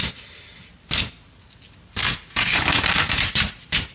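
A glossy paper flyer page being turned by hand. There are a couple of short rustles, then a longer stretch of crinkling and rustling in the second half.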